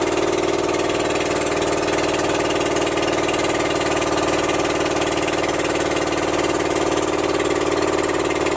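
Boat engine running steadily under way: a loud, even drone with a strong hum.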